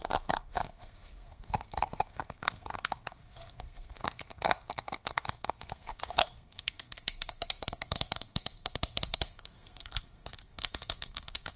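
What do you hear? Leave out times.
A unicorn comb worked close to the microphone as an ASMR trigger: a dense run of short scratches and clicks with a couple of brief pauses.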